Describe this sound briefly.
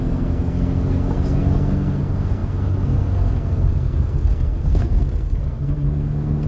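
Opel Kadett C 1204's four-cylinder engine heard from inside the cabin, pulling under load with its pitch climbing slowly.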